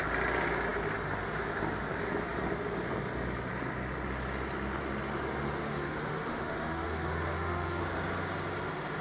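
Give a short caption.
Road traffic driving past.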